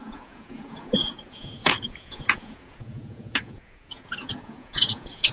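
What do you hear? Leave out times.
Scattered small clicks and knocks from handling a computer and desk.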